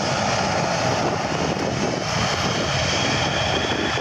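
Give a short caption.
Boeing KC-135 Stratotanker's jet turbofan engines running as the tanker moves along the runway: a steady roar.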